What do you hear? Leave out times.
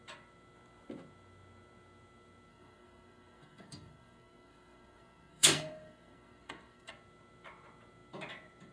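Scattered clicks and knocks of small hard parts being fitted: quick corners set onto the air grate panel's positioning posts and quick nuts pushed down onto them with a hand tool.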